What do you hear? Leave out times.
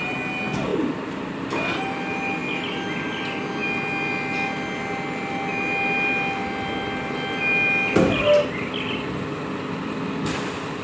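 A truck's hydraulic tail-lift raising its platform with a load.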